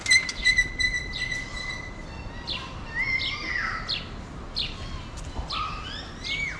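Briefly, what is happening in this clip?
Small songbirds chirping and singing in the street trees.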